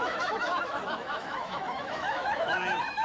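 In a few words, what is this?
audience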